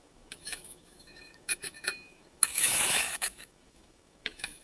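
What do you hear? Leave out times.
Small shovel scraping and digging into snow in a series of short strokes with pauses between them.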